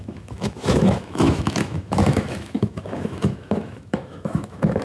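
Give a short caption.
A cardboard box being handled and torn open by hand: packing tape ripping and cardboard flaps crackling, with several sharp knocks as the box is moved and set down.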